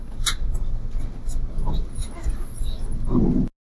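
Computer mouse clicks over a faint room hum: a sharp click about half a second in and another about a second later, with a few fainter ticks. A soft rustle follows near the end, just before the audio cuts off dead as the recording stops.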